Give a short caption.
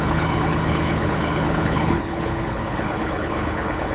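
Caterpillar excavator's diesel engine running steadily.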